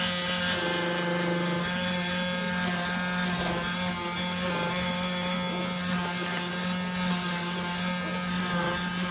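CNC oscillating knife cutter running on corrugated cardboard: a steady low buzz from the vibrating knife, with a mix of higher steady machine tones over it.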